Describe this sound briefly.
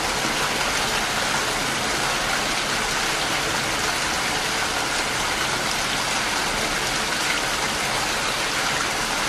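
Steady rain falling, an even, unbroken hiss that neither swells nor fades.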